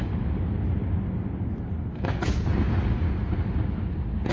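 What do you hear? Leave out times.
Fireworks display.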